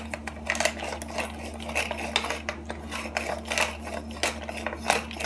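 Hand-twisted pepper mill grinding black peppercorns, a rapid, uneven run of dry clicks and crunches.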